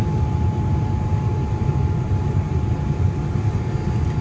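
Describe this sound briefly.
Steady cabin drone of a Boeing 787 climbing after takeoff: the low rumble of its Rolls-Royce Trent 1000 engines and the airflow, with a steady thin hum running above it.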